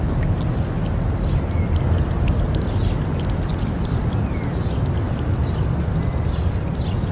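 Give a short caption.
Water trickling and dripping off a roof gutter, a steady running-water sound.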